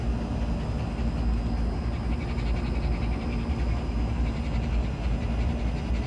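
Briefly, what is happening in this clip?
Micro bully puppy panting with quick, even breaths over a steady low hum.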